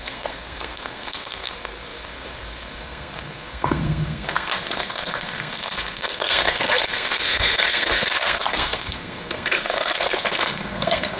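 Silver foil trading-card pack being torn open and crinkled in the hands. It starts about three and a half seconds in, after a few faint clicks, and is loudest in the second half.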